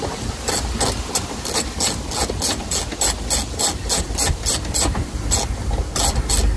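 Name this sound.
ratchet wrench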